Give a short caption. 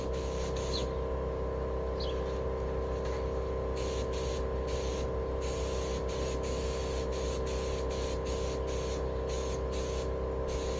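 HVLP air spray gun hissing in short bursts, on and off many times, as its trigger is worked to spray paint onto steel wheels. A steady hum runs underneath.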